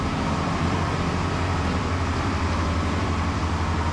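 Boat's engines running steadily under way, with the rush of water from its wake.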